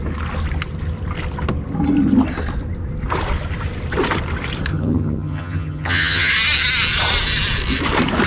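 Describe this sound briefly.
Sounds aboard a small fishing boat on the water: a low steady hum under scattered light clicks and knocks.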